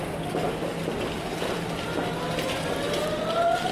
Wittenau, S-Bahn - Aufzug / elevator
18.03.2009 19:20 elevator, train arriving, footsteps
Berlin, Germany, 18 March 2009